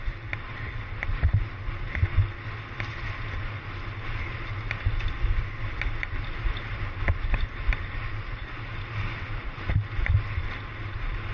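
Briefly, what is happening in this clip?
Mountain bike ridden over a rough grass-and-dirt trail, heard through a camera mounted on its handlebars: a steady low rumble full of irregular jolts and knocks from the bumps, over a hiss of tyre and wind noise.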